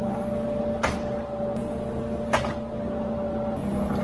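Ponsse Buffalo Alpine forwarder's diesel engine and crane hydraulics running steadily as the crane slews, with a steady hum and a higher tone. Two sharp knocks come about a second and a half apart, the second the louder.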